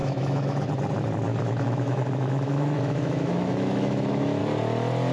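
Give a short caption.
Super Stock pulling tractor's turbocharged diesel engine under full throttle, heard from on board.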